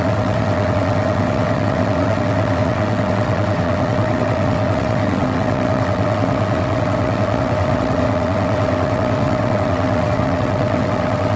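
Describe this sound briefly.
Tugboat engine-room machinery running.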